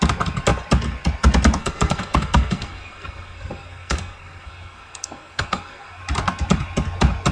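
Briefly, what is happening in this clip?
Typing on a computer keyboard: bursts of quick key clicks with short pauses between them.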